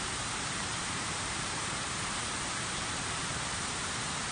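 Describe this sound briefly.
Steady rush of a waterfall.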